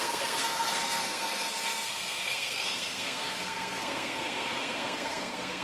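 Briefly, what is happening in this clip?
Canadian Pacific diesel locomotives at the head of a loaded coal train approaching, growing steadily louder.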